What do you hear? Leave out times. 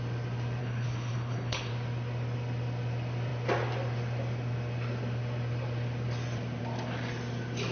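Steady low electrical machine hum, even in level, with a scattering of light clicks and knocks.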